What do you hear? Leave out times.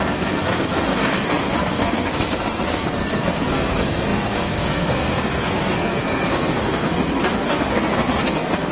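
Freight train cars rolling past close by: a steady rumble with the clatter of steel wheels on the rails.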